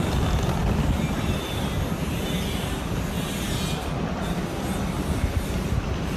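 Steady background noise of road traffic and a busy crowd of travellers, a low rumble with an even hiss over it.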